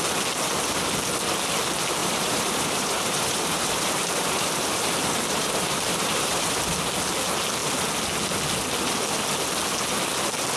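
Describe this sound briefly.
Steady rain: an even hiss with a fine patter of drops.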